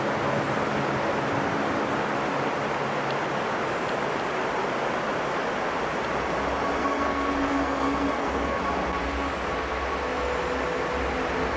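A motor running steadily under a loud rushing noise, its hum shifting in pitch a little about halfway through.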